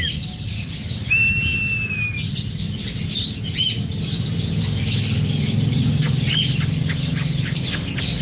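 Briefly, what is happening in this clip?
Birds whistling in clear repeated notes.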